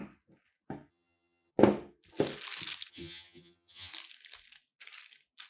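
A few knocks as a metal gooseneck arm is laid down on a table, the loudest about one and a half seconds in, then a clear plastic bag crinkling in the hands for several seconds as it is picked up and moved.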